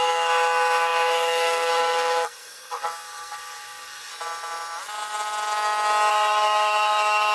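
Vertical milling machine with an end mill cutting metal: a steady whine of several pitches. It drops away sharply about two seconds in, comes back faintly in short patches, then builds back up to a steady whine over the last few seconds.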